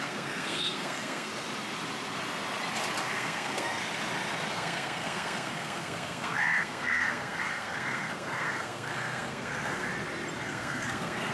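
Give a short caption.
Steady wash of heavy rain mixed with the distant running of jet airliner engines on an airport apron.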